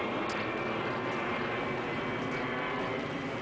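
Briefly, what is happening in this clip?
Boeing 747-200 jet airliner's four engines passing overhead: a steady engine noise with several whining tones in it, fading gradually as the aircraft moves away.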